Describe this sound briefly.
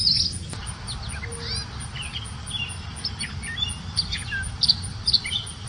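Several songbirds chirping and singing.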